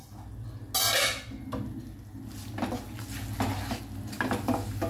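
Wooden spatula stirring and scraping a thick, frying rasam paste in a frying pan: one loud knock about a second in, then a run of short scrapes and knocks from about three seconds in.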